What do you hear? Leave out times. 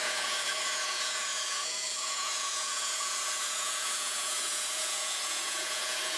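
Bandsaw running steadily as its blade cuts a wavy line through a thick glued-up walnut panel inlaid with purpleheart, mahogany and thin maple strips.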